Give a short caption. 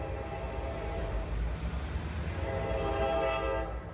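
CSX freight locomotive air horn sounding for the grade crossing.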